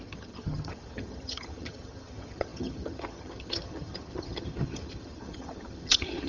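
Chewing and wet mouth smacks from someone eating fufu and egusi soup by hand, with scattered short clicks; the sharpest smack comes about five and a half seconds in.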